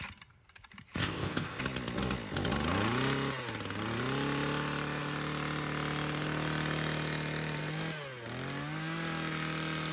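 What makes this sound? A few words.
brush cutter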